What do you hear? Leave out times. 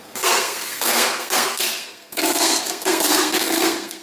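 Kitchen handling sounds: dishes and utensils being moved and set down, with irregular knocks and clinks.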